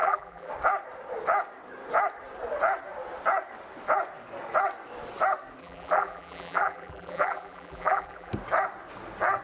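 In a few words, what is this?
dog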